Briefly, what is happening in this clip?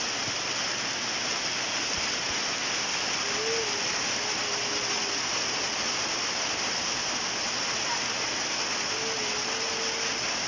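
Steady rain falling on leafy trees, an even, unbroken hiss.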